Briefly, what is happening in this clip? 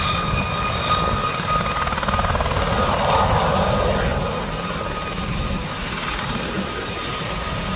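Aérospatiale Gazelle helicopter hovering close by: the turboshaft engine and fenestron tail rotor give a steady high whine over the rush of the main rotor.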